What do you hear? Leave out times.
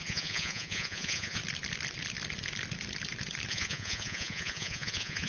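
Many people imitating rain with their hands: a dense patter of finger snaps and clicks, like falling rain, that thickens and grows steadily louder.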